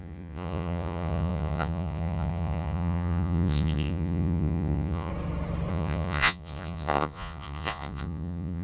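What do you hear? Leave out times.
A car engine running low and steady as the tyre rolls slowly over small plastic objects, with sharp cracks and crunches as they break under it.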